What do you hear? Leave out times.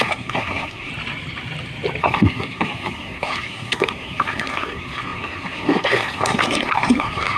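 Sardine net being hauled by hand over the side of a small boat: water streaming and dripping off the mesh, with irregular splashes and small knocks against the hull.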